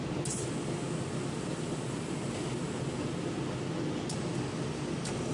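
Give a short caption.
Phone screen laminating machine running with a steady low mechanical noise.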